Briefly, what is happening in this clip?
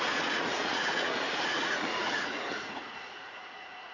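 A Dutch double-deck electric passenger train passes over the level crossing at speed.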